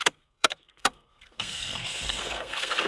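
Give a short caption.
A series of sharp clicks and knocks.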